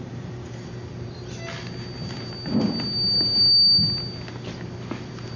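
A public-address microphone feeding back: a single thin, high whistle that swells to a peak a little past the middle and fades out near the end, over a low steady hum.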